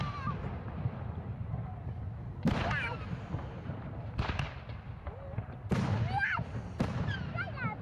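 Aerial fireworks bursting overhead: about half a dozen sharp bangs, a second or two apart, with two in quick succession around the middle. Spectators' voices call out between the bursts.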